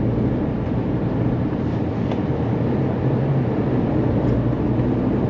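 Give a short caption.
SsangYong Torres's 1.5-litre turbo petrol engine and road noise heard from inside the cabin while the car accelerates gently from about 20 to 45 km/h, the Aisin six-speed automatic upshifting into fourth. The low engine hum steps in pitch a few times.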